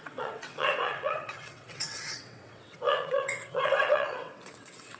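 A dog barking in two short bouts, about a second in and again around three to four seconds in, with a light clink of steel dishes between them.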